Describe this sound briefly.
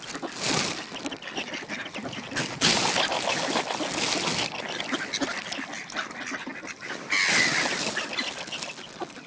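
Mallard ducks calling as they crowd in to be fed, with repeated bursts of noise between the calls.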